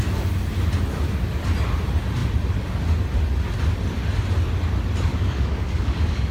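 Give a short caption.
Norfolk Southern freight train's cars rolling past, a steady rumble of wheels on the rails.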